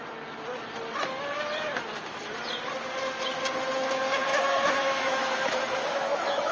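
Pro Boat Sonicwake RC boat's electric motor whining at speed. The pitch steps up about a second in, then holds with slight wavers, and the whine grows louder as the boat comes nearer.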